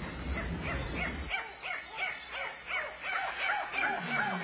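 Animal calls: a run of short, arching yelps repeating about three times a second, starting about a second in. A low engine hum cuts off about one and a half seconds in.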